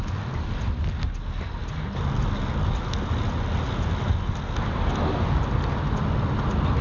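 Road noise of a moving car with wind rushing past: a steady low rumble that keeps shifting in strength.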